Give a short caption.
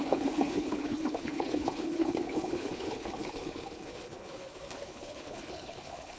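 Two-stroke fuel mix being poured into a Stihl MS391 chainsaw's fuel tank. The pitch of the pour rises steadily as the tank fills.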